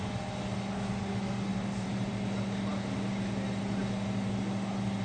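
Honda Biz 125's single-cylinder four-stroke engine idling steadily.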